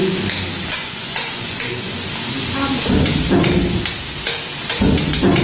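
Hand hammer striking a miner's iron chisel (Schlägel und Eisen) against rock, sharp metallic taps about twice a second, some heavier than others, over a steady hiss.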